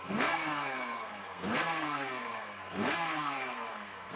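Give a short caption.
Suzuki RGV Gamma 500's V4 two-stroke engine, revved on the stand.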